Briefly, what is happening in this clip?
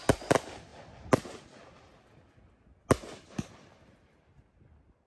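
Consumer firework cakes firing a string of shots.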